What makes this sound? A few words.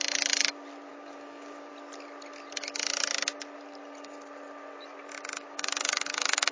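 hand tool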